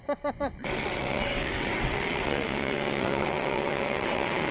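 A few quick bursts of a person's voice, then, about a second in, a steady loud hiss of high-pressure water spraying from a car-wash wand onto the bed.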